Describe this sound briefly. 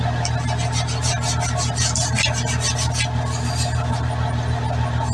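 An engine idling steadily.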